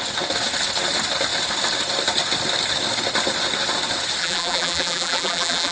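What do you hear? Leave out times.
Steady hiss of running stream water.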